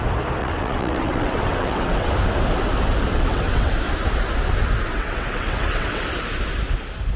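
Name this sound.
ocean waves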